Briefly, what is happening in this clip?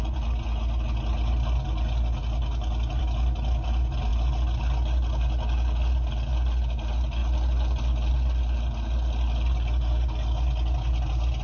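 Fox-body Ford Mustang LX's 5.0 V8 with a 303 cam, idling cold with a lope through an SLP Loudmouth exhaust.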